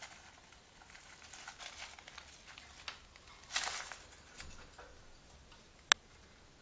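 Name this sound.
rat cage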